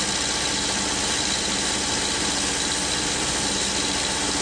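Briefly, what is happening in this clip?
Large demolition excavator's diesel engine running steadily at idle, with a steady high whine over the engine note.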